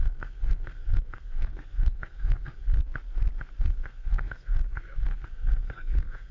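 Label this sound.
footsteps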